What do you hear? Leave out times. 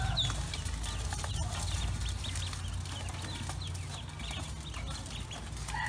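Pekin ducklings peeping.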